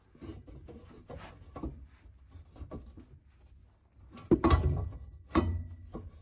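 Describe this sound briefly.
A steel exhaust silencer and tailpipe being pushed and twisted into place under the car: irregular metal scraping and knocking.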